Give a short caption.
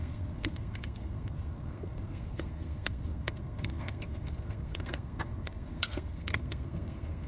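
Wood fire crackling in an adobe rocket stove, with scraping and knocking as a stuffed squash is worked into the fire opening on a stone slab. Scattered sharp clicks run over a low steady rumble.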